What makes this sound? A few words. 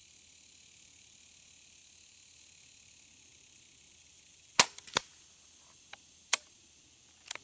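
air rifle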